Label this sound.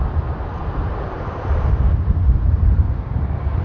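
jet airliner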